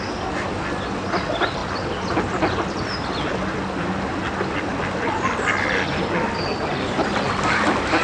Soundscapes > Nature
A morning recording at Wolseley Nature Reserve, Staffordshire. Zoom H6 Studio, Mono. XY Mics.
human-voices, birds, field-recording, children